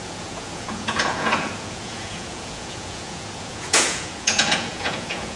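Metal adapters and cones being handled and slid onto the arbor shaft of a brake disc lathe: a scraping rustle, then a sharp metallic clack about three and a half seconds in, followed by several lighter clicks.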